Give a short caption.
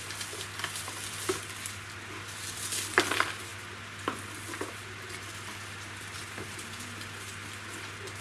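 Old fine orchid bark and sphagnum moss crackling and pattering as fingers pull apart an orchid's root ball, loose bark bits dropping into a plastic tub.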